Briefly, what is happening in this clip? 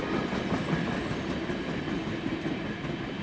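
Freight train's tank cars rolling past, steel wheels clattering on the rails.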